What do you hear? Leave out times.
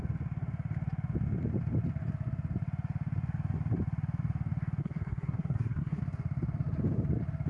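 Honda motorcycle engine of a bike-converted mini tractor running steadily under load as it drags a tine cultivator through the soil.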